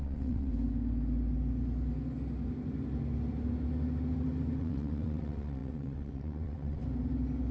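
Heavy truck's diesel engine and road noise heard from inside the cab while driving: a steady low drone that swells a little and eases off.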